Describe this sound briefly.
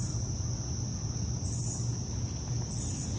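Insects singing, crickets among them.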